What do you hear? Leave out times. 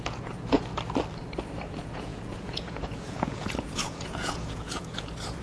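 Close-up eating of McDonald's Chicken McNuggets and french fries: quiet, irregular chewing and crunching, with a few louder bites.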